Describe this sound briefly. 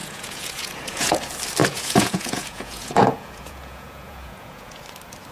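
Packaging being handled: rustling and crinkling of packing sheets and cardboard inner boxes.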